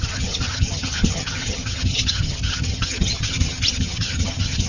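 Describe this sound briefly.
Car paint being wet sanded by hand: a fine-grit sanding pad scrubbed back and forth in quick strokes over wet clear coat, a steady gritty rubbing that takes out fine scratches.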